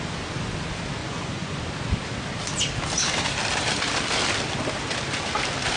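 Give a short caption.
Macaques scrambling over dry leaves and dirt.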